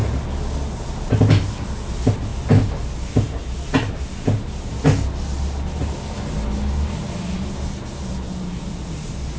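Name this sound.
whiteboard eraser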